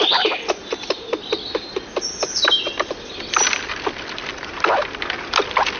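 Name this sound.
squirrel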